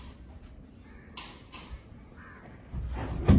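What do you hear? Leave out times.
Marwari horse moving about on a concrete stall floor: scattered hoof knocks and scuffs.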